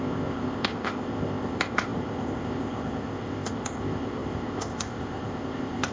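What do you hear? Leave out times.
Ant Esports GM320 gaming mouse buttons clicking: the side sniper button, the left button and the LED button are pressed and released.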